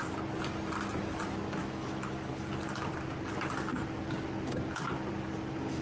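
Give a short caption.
Scattered light clicks and taps.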